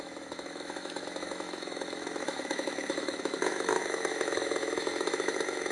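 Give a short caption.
Stihl 066 chainsaw revving hard several times, its pitch climbing and falling with each rev, dropping back to lower, rougher running in between.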